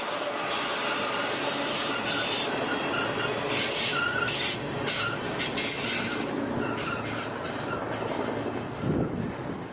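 Freight train's steel wheels squealing and screeching on a curve as the last flatcars roll past, with clicking over the rail joints. The squeal thins out and the sound fades over the last few seconds, with one short thump about eight and a half seconds in.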